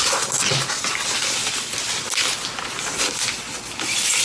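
Record sleeves being handled and set aside: rustling of cardboard and paper with a few soft knocks, a cluster in the first second and a sharper click a little past two seconds in.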